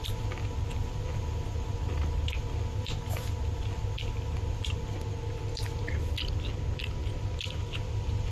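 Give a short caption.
Someone chewing a piece of raw green mango close to the microphone, with irregular sharp crunching ticks.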